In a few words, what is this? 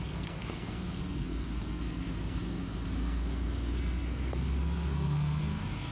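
vehicle engine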